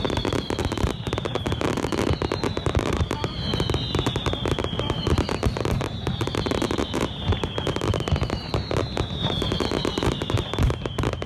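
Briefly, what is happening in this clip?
Fireworks display: a dense, continuous barrage of aerial shell bursts and bangs.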